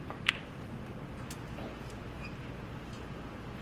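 Snooker cue tip striking the cue ball: one sharp click about half a second in, then a fainter click about a second later.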